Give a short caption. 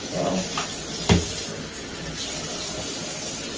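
Water running from a bathroom sink tap in a steady stream.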